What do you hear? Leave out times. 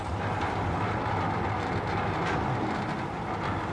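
Steam train of the 3-foot-gauge Isle of Man Railway on the move: a steady rushing noise over a low rumble.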